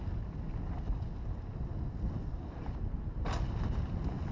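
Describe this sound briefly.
Mountain bike riding fast down a dirt trail: wind rushing over the action camera's microphone with tyre and chassis rattle, swelling and easing with speed, and a few sharp knocks as the bike hits bumps.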